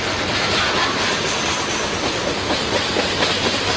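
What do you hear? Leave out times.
CSX diesel freight locomotive running past.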